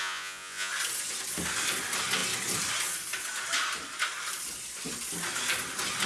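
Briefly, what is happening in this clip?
Tyco slot car running laps around a plastic track.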